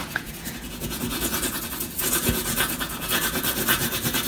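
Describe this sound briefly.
Oil pastel scratching across paper in short, uneven strokes as colour is laid down.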